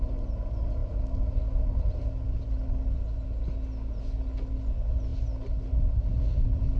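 Wind buffeting the microphone, heard as a low, uneven rumble that grows stronger near the end.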